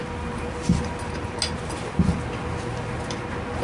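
A few faint, sharp clicks and taps of metal parts being handled as the already-loosened cap is worked off a motocross fork leg at the bench.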